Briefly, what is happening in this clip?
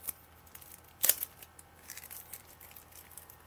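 Soft white protective wrap rustling and crinkling as a handheld controller is pulled out of it, with a few sharp crackles.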